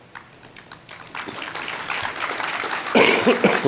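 A person coughing loudly near the microphone about three seconds in, a short run of harsh bursts. Before it, soft room noise swells from about a second in.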